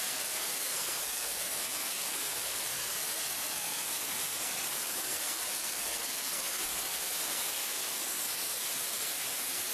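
Steady, even hiss with no distinct events, a little louder for about a second and a half around six and a half seconds in.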